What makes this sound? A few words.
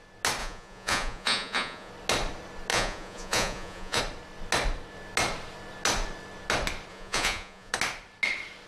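blacksmith hammer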